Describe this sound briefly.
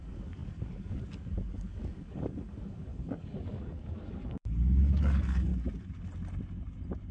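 Wind buffeting the microphone.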